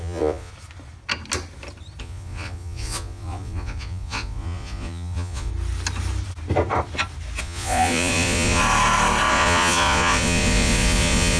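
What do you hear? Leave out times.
Clicks and knocks as a spalted maple bangle is handled and seated in a four-jaw chuck.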